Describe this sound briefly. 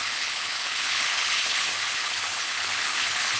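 Salmon pieces frying in hot oil with garlic and tomatoes in a stainless steel pot.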